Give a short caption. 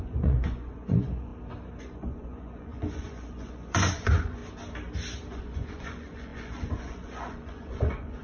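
Scattered knocks and clunks of things being handled in a kitchen, about eight separate hits.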